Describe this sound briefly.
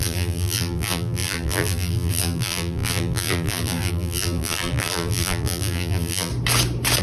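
Tarot deck being shuffled by hand.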